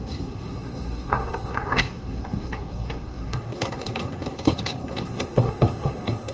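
Small clicks and light knocks of wooden crib parts being handled and fitted, as a changer side panel is pressed onto its dowels and bolt fittings. A few scattered clicks come first, then a busier run of quick clicks and taps in the second half.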